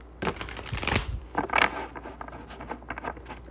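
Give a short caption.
Tarot cards being shuffled by hand.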